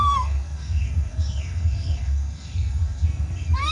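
Baby macaque coo-calling for its mother: two high, arching calls that rise and then fall, one just after the start and a louder one near the end, with fainter calls between. A steady low rumble runs underneath.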